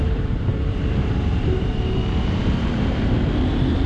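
KTM 790 Adventure R's parallel-twin engine running while riding, with wind buffeting the microphone. A faint engine tone creeps up in pitch near the end as it speeds up.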